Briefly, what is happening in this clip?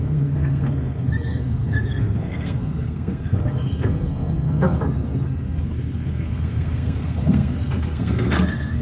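Remote-control toy tracked dump truck driving through sand: its small electric motor and gears whir steadily, with a few sharp clicks along the way.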